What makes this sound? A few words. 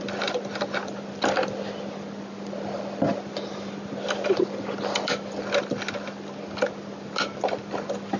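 sewing machine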